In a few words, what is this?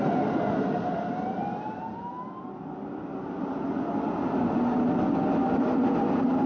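tram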